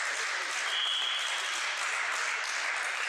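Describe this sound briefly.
Steady hand clapping from players and spectators.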